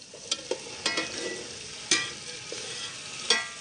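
Metal spoon stirring in a steel cooking pot, striking and scraping its side in several sharp, ringing clinks at irregular intervals, over the steady sizzle of garlic and whole spices frying in oil.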